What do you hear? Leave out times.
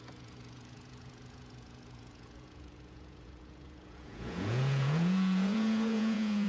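Hyundai i10's 1.2-litre G4LA four-cylinder petrol engine idling steadily.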